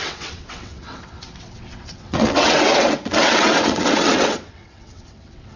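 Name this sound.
ratchet wrench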